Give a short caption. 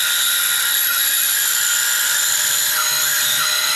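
Ryobi benchtop bandsaw running, its blade cutting slowly through a thick piece of dense oak with a steady motor hum and saw noise.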